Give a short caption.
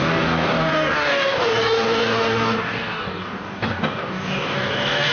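BMW Z4 GT3 race car's V8 engine at high revs under acceleration.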